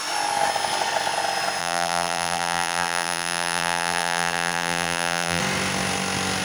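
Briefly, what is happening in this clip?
CAT DX57 electric jigsaw cutting a curve in a thin board, its motor running steadily.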